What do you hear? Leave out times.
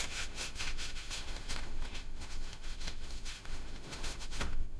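Rubbing and scraping on a phone as it is cleaned by hand, in irregular short strokes, with a few sharp clicks and low knocks from handling it.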